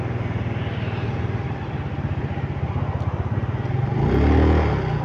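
Motorcycle engine running slowly with an even, rapid pulse, heard from the rider's own bike. About four seconds in, a passing vehicle swells briefly louder with a rising-then-falling pitch.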